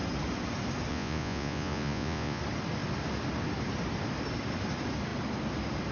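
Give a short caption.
A train passing close by: a loud, steady rushing noise of rolling stock on the rails.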